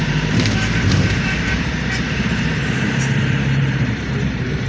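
Road traffic in slow city driving: a steady low engine hum with the noise of surrounding vehicles.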